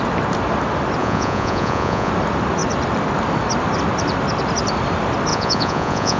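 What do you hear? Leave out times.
Steady rushing of flowing river water.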